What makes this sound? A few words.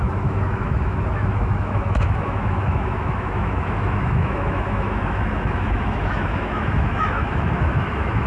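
outdoor ambience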